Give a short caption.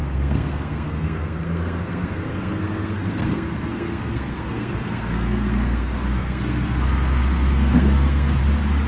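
A car engine running, with steady outdoor traffic noise.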